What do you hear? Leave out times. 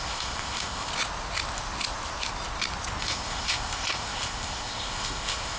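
Knife cutting shavings from a piece of split dry wood.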